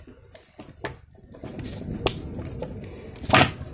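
Scattered small clicks and taps from handling a small wooden circuit board and its wire leads, with one sharper click about three and a half seconds in.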